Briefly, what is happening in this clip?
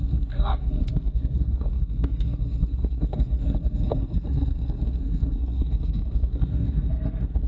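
Wind rumbling on the microphone of a bike-mounted camera as a road bike rolls along, with faint voices underneath.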